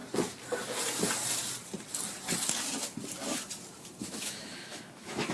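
Scattered light knocks and clicks over a soft rustling: handling noise.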